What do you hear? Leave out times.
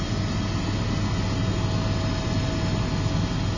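Helicopter in flight heard from inside the cabin: a steady, heavy low drone of engine and rotor with an even hiss of air over the airframe.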